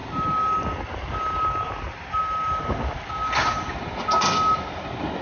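Semi-truck's reversing alarm beeping about once a second, six beeps, over the low rumble of the truck as it backs under a trailer to couple it. Two short, sharp noises come near the end, among the last beeps.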